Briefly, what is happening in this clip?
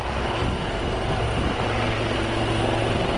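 Royal Navy Westland Lynx and AgustaWestland Wildcat helicopters flying close by: a steady, loud, fast beat of rotor blades over the hum of their turbine engines.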